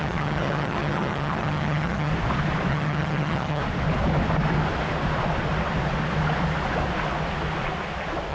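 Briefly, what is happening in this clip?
Steady rushing noise of a mountain bike being ridden through a partly flooded tunnel: tyres running over wet ground and shallow water, with wind on the microphone.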